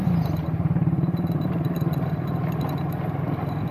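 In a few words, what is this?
vehicle engine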